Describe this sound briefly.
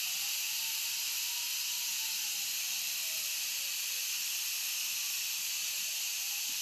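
Pressure cooker venting steam through a bolt used in place of its missing regulator weight: a steady high hiss that slowly grows quieter.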